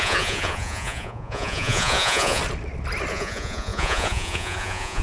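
Small RC truck driving over rough ground: rolling, scraping tyre and drivetrain noise that swells and fades, loudest about two seconds in.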